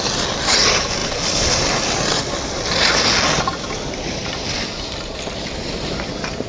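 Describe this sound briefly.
Skis hissing and scraping over packed snow.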